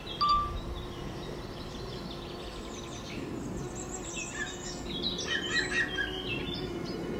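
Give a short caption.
Birds chirping and singing, many short high calls scattered throughout, over a steady low background noise.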